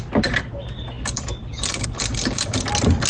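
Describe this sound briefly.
Socket wrench working a 14 mm pinch bolt on a scooter's front fork clamp as it is loosened: scattered metallic clicks and knocks.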